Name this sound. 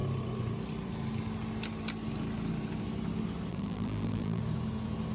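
truck engine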